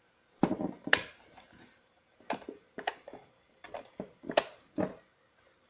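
Plastic stud finder being handled and knocked against a work surface: an irregular series of sharp clicks and knocks with short quiet gaps between.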